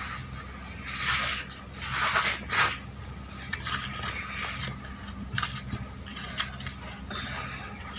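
Paper rustling as handmade rolled-paper roses are handled and set down, with two louder rustles in the first three seconds, then a string of shorter, softer ones.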